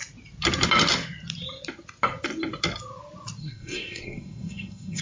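Hands pressing and patting sticky rice onto a wooden paddle-stick over a plate, with light handling noise and a few knocks and clinks against the plate, the loudest about a second in and another just after two seconds.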